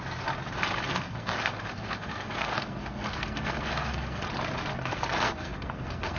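Crumpled brown paper wrapping crinkling and rustling as hands unwrap a package, in quick irregular crackles.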